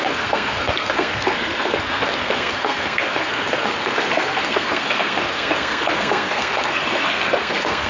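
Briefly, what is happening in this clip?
Milk squirting in streams into a plastic bucket as a cow is milked by hand: a steady patter of quick spattering ticks over a soft hiss.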